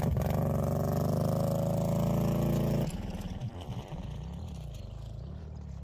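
Kawasaki ATV engine revving up close as it pulls away towing a two-row planter, its pitch rising slightly for about three seconds. It then cuts off abruptly to the same four-wheeler running more quietly at a distance across the field.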